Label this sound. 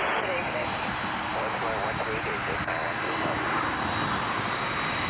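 jet engine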